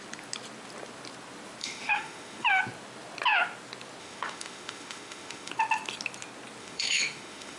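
African grey parrot chick giving about eight short, high begging calls while being spoon-fed, with a few faint clicks between them.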